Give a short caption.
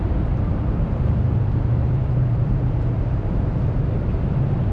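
Heavy rain falling steadily: a dense, even rush with a strong low rumble underneath.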